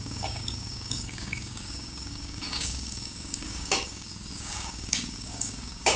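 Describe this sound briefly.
Cream sauce sizzling faintly in a stainless steel wok, with a faint steady high whine and scattered light clicks and knocks as penne is added and worked with a wooden spatula.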